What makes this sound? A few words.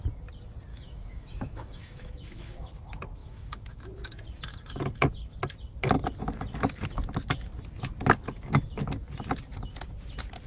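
chainsaw chain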